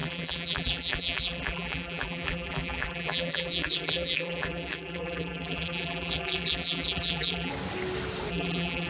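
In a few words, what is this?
bird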